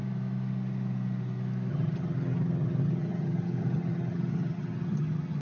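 Four-wheel drive's engine and drivetrain running at steady revs, heard from inside the cabin while driving on sand.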